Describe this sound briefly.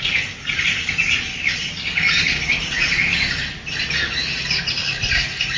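A flock of small birds circling overhead, chirping and twittering continuously in a dense, high-pitched chatter.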